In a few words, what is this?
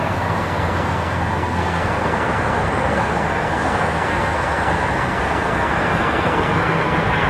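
jet airliner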